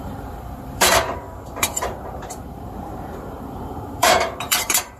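Metal cookware clanking on a two-burner camp stove as the kettle and pan are handled: a sharp knock about a second in, two lighter ones around two seconds, and a loud cluster of three near the end, over a steady low hiss.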